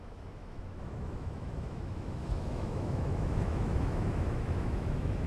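Sea waves breaking on a beach: the rush of surf swells over a few seconds, peaks about three and a half seconds in, then eases off.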